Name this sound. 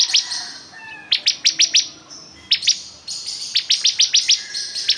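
prinia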